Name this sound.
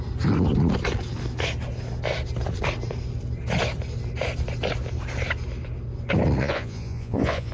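dog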